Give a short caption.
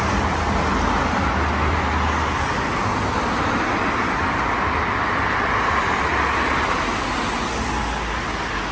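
Road traffic on a busy city street: cars, a taxi and a van driving past.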